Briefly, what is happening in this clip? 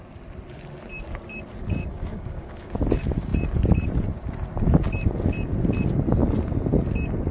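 Wind rushing over a fast-moving action camera's microphone with low road rumble, swelling into several loud gusts.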